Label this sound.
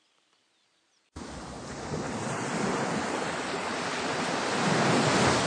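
surf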